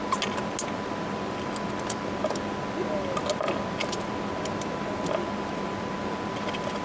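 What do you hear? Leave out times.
Scattered sharp clicks and light clatter of wires, small parts and hand tools being handled during wiring work, some louder than others, over a steady faint high-pitched tone.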